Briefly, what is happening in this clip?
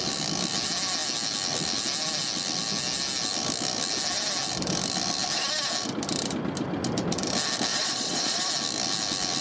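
Shimano Moocher Plus single-action mooching reel's clicker ratcheting rapidly and steadily as the spool turns with a hooked fish on the line.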